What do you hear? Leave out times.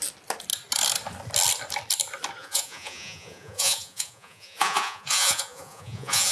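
Hand ratchet wrench clicking in quick bursts as a nut is worked loose, the pawl ratcheting on each back-stroke.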